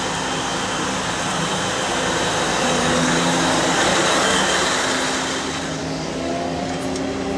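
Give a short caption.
Heavy diesel engines in a run of cut-together clips.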